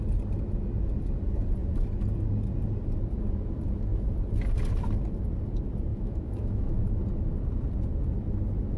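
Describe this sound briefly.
Car driving at a steady speed, heard from inside the cabin: an even low engine and road rumble.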